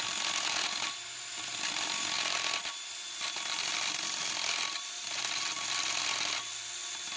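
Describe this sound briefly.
Makita variable-speed hand drill turning a case-boring cutter that is cutting into the aluminium cylinder opening of a GY6 150cc (157QMJ) scooter engine case, enlarging it for a big-bore kit.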